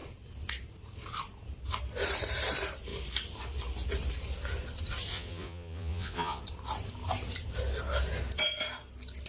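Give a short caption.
Close-up eating sounds: chewing fried instant noodles and raw cabbage, with a metal fork clicking against the bowl.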